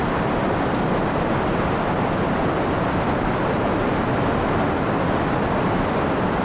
Valdivia, Chili - LCQA AMB VALDIVIA FOREST PIN WIND AIRY BIRDS MS MKH MATRICED
This is a recording of a pin forest, located between Valdivia y Curiñanco. I used Sennheiser MS microphones (MKH8050 MKH30) and a Sound Devices 633.
26 August 2022, 16:30